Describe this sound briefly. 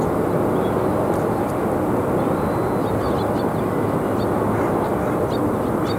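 Common kingfishers calling.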